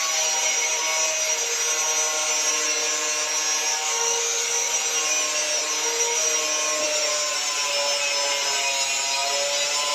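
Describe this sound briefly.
Electric angle grinder with a cutting disc cutting through a PVC wall panel: a steady, loud cutting whine that wavers a little in pitch.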